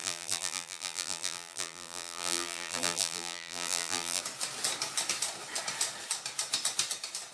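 Wire balloon whisk beating a thick egg-and-flour pancake batter in a stainless steel pot, rapid even strokes several a second, working the batter until there are no more lumps.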